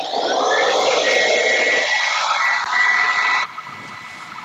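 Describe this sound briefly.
Upright carpet-cleaning extractor (carpet shampooer) running over a rug.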